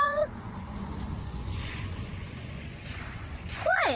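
A high-pitched, wavering squeal from a person's voice that trails off about half a second in, then a few seconds of quiet outdoor background, and near the end a second short cry sliding down in pitch.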